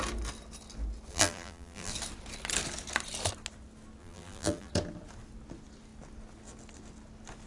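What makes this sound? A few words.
plastic straps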